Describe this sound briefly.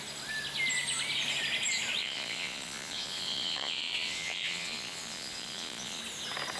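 Woodland birdsong: several birds singing overlapping chirps and trills, over a faint steady low hum.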